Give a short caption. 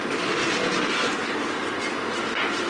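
Camouflage fabric wrap tape rustling as it is unwound and wrapped around a steel thermos, in several soft swells.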